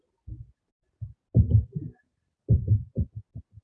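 A man's voice muttering in short, muffled fragments, separated by near silence.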